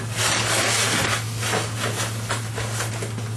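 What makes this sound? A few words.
wire mesh basket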